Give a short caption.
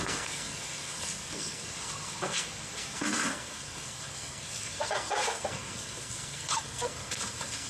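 Short animal calls.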